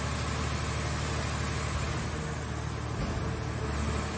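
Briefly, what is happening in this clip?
Hydraulic scrap-car baler's power unit running with a steady drone as its hydraulic cylinders lift the press lids open.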